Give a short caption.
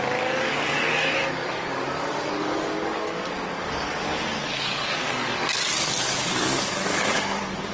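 Engines of several small saloon stock cars revving up and down as they race round the track.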